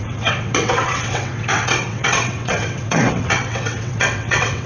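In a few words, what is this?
pot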